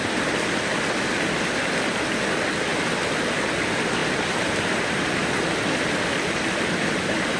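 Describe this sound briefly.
Shallow stream running over stones: a steady rush of water that holds at one level throughout.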